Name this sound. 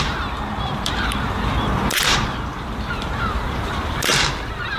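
airsoft pistol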